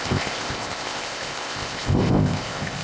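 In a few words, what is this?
wind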